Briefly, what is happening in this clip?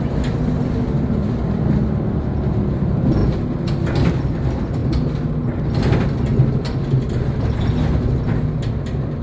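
Cab sound of a SOR NB 12 city bus under way: engine and road noise, with the engine settling to a lower steady note as the bus slows in traffic.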